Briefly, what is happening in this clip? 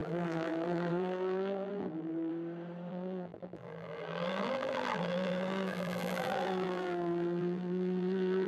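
Citroën C3 R5 rally car's 1.6-litre turbocharged four-cylinder engine running hard past at stage pace, its pitch rising and falling as it accelerates and changes gear. The sound breaks off and restarts several times.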